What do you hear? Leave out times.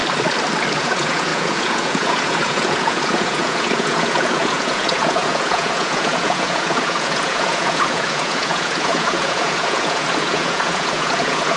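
Shallow rocky forest stream running over stones, a steady rushing trickle.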